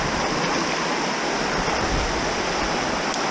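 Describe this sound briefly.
Steady rush of a shallow river running over stones.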